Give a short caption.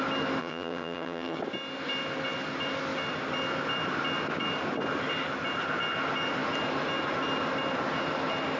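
Amtrak passenger train standing at a station, its diesel engines running with a steady low hum, while a grade-crossing bell rings continuously.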